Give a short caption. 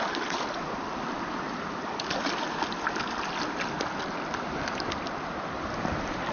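Steady rush of river current.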